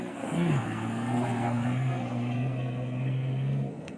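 Off-road 4x4's engine running hard at high revs. Its pitch drops sharply once a little under a second in, then holds steady, and it gets quieter shortly before the end.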